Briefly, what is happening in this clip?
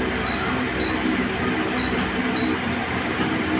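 Touch control panel of an Oberhof Atembrise NL-42 pedestal fan beeping as its buttons are pressed: eleven short high beeps, several in quick pairs, over the faint steady hum of the running fan motor.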